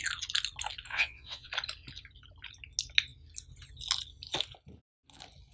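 Close-miked chewing of a mouthful of cheese pizza, with many small clicks and smacks of the lips and mouth. The sounds are busiest in the first two seconds and sparser after, with a brief silent gap about five seconds in.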